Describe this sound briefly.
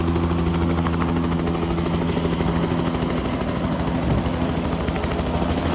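Light helicopter hovering low overhead.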